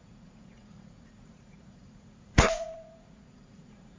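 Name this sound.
air rifle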